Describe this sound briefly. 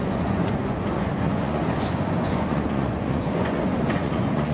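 A freight train's cars rolling steadily past on steel wheels, a constant rail noise with scattered sharp clicks. The cars are boxcars and centerbeam flatcars.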